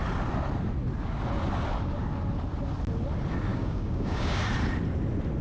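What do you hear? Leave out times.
Wind rushing over a GoPro action camera's microphone during a downhill ski run.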